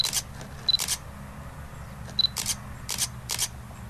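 Fujifilm X-S10 mirrorless camera's mechanical shutter firing about five times, single releases spaced irregularly across the four seconds, the first three each just after a short high beep. A crisp shutter sound, said to have depth and richness.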